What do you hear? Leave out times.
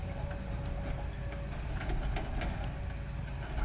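Tracked excavator's diesel engine running steadily while its demolition grab breaks into a brick wall, with brick and rubble clattering and knocking.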